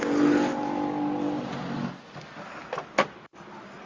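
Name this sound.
car engine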